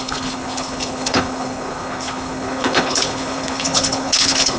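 Sparse light clicks and taps as head gaskets are worked down over the head studs on an LS engine block, a few scattered hand-handling sounds over a steady faint hum.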